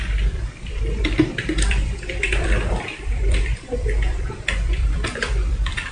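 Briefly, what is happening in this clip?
Computer keyboard typing: irregular, quick key clicks with short pauses, over a steady low hum.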